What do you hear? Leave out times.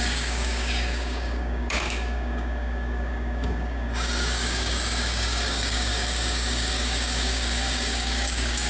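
Compact Ryobi cordless driver whirring as it backs out the security Torx screws from a Ridgid 18V lithium-ion battery pack's case.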